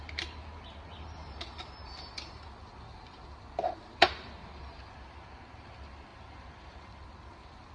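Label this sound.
plastic clicks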